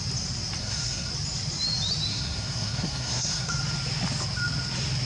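Outdoor background: a steady high-pitched hum over a low rumble, with a few short bird chirps scattered through it.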